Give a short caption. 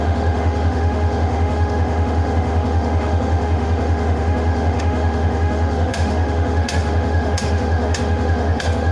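Diesel locomotive engine idling steadily.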